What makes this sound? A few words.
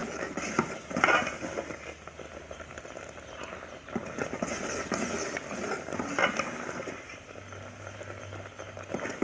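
ladle in pot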